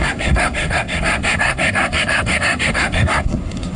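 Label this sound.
dog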